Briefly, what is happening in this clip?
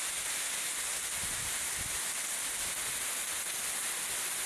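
Torrential cloudburst rain: a dense, steady hiss of downpour.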